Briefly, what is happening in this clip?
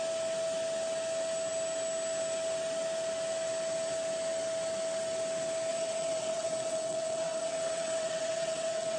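Portable carpet cleaner's suction motor running steadily, a loud constant whine over the rush of air drawn through its hose and hand tool as it sucks up water.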